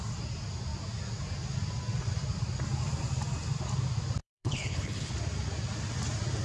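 Steady low outdoor rumble. About four and a half seconds in, the sound cuts out for a moment, then a short high call falls in pitch.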